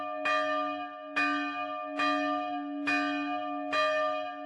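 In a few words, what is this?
church bell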